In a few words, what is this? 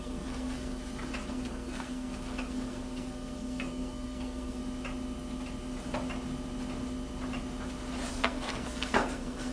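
ticking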